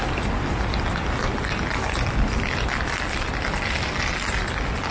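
Wet city street ambience: a steady low traffic rumble with scattered light taps and one louder knock about two and a half seconds in.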